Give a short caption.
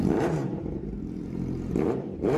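Sport motorcycle with a Racefit aftermarket slip-on exhaust idling.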